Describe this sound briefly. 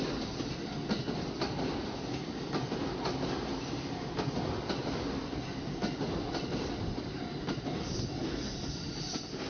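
JR E217-series electric commuter train passing close by, its wheels clattering over rail joints in a continuous run of clicks.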